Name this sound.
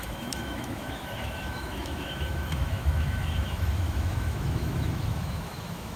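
horse hooves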